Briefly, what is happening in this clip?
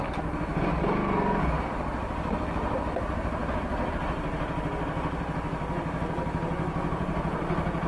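Motorcycle engine idling steadily, with a few brief swells in level.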